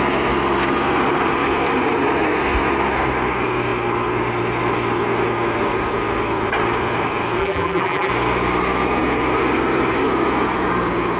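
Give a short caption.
Diesel engine of a JCB backhoe loader working under load.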